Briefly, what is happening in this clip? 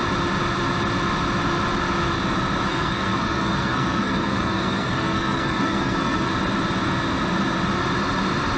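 The stock outrunner-driven 90mm electric ducted fan of a Freewing T-45 Goshawk foam RC jet, running loud and steady in flight, heard from inside the cockpit.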